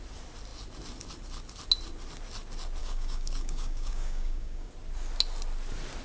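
Small handling sounds of hand tools on a workbench: a few faint clicks and light knocks with some scraping, over a low steady hum.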